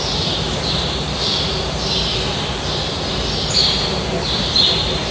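A bird chirping over and over, a short high call about once or twice a second, over a steady background noise.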